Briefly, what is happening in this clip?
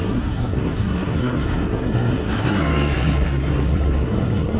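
Steady wind rush on the microphone over road traffic.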